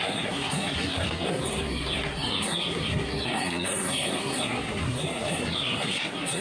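Birds chirping over and over in short falling chirps, a few each second, over a low rumble.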